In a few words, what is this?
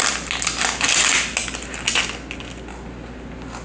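plastic packaging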